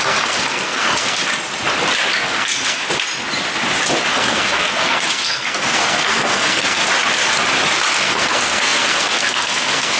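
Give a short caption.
Heavy hail and rain storm heard through a broken window: a loud, steady, dense patter with many sharp hailstone hits, hail striking the house.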